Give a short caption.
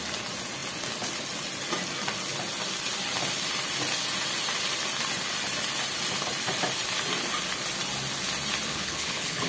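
Shredded cabbage hissing and sizzling steadily in hot oil in a kadai, just after being added to the pan. A spatula scrapes through the vegetables now and then as they are stirred.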